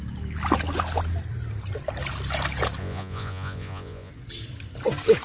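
Shallow pond water splashing and trickling in irregular bursts as bare hands grope through the mud and grass and scoop up a fish.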